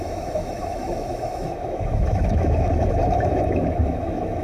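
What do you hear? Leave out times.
Muffled underwater rumble and gurgling of a scuba dive, with the bubbling of air rising through the water, heard through a camera's waterproof housing.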